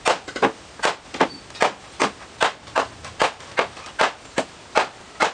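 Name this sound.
wood chopping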